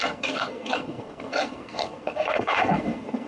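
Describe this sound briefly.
Metal spoon scraping and clinking against a glass mixing bowl as thick cake batter is scraped out, in a run of irregular short clinks and scrapes.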